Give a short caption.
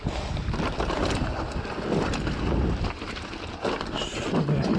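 Mountain bike descending a rocky trail: wind rushing over the camera microphone, with the tyres rolling over loose stones and the bike rattling in a constant run of clicks and knocks.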